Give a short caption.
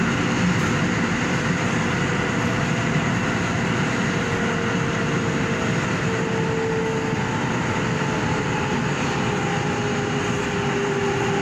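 R188 subway train running through a tunnel, heard from inside the front car: a steady, loud rumble of wheels on rail, with faint tones that slowly slide in pitch.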